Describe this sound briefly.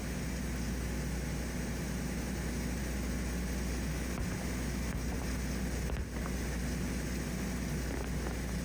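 Aerial firework shells bursting at a distance: a continuous rolling rumble of booms, broken by a few sharp cracks.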